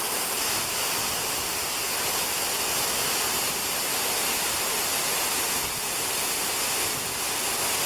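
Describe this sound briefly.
Waterfall pouring down a rock face into a plunge pool.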